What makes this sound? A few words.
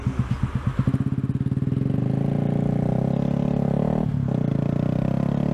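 motorcycle engine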